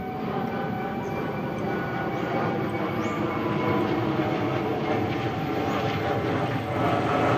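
Jet airliner flying overhead: a steady, loud jet-engine roar that starts suddenly.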